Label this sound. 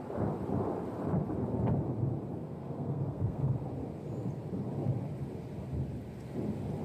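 thunder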